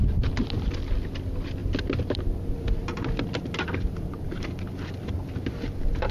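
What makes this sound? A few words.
fish handling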